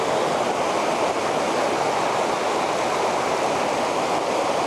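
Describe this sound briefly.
Fast-flowing river water rushing steadily, an even, loud wash of current around the angler.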